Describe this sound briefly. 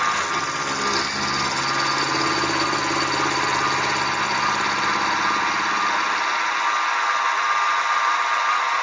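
Sieg SX2P mini mill running.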